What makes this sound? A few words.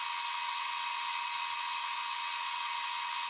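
metal lathe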